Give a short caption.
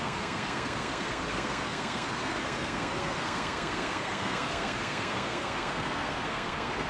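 Stream water rushing, a loud, steady, even rush.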